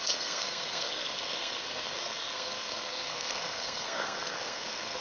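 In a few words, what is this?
outdoor ambience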